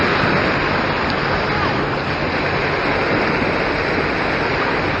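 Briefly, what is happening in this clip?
Sea waves and strong wind buffeting the microphone.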